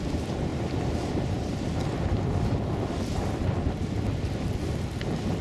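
Blizzard wind blowing hard and buffeting the camera microphone: a steady, heavy rumble of wind noise.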